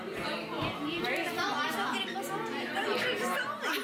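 Several people talking over one another: party chatter with no single voice standing out.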